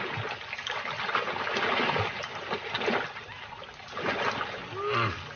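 Muddy water splashing and sloshing in surges as crocodiles thrash in a shallow pool, with a short animal call about four and a half seconds in.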